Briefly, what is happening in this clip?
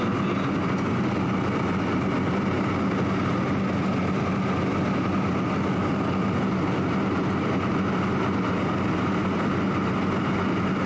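Ford Tri-Motor's three radial engines and propellers droning steadily in flight, heard from inside the cabin as an even, unchanging hum.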